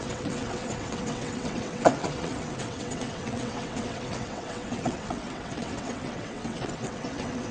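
Steady hum and rattle of a french-fry line's frying machine running, its stainless mesh belt conveyor and motors going, with a few sharp clicks, the loudest about two seconds in.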